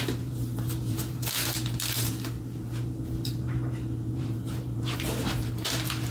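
A few short, faint rustles and clicks from things being handled out of view, over a steady low hum.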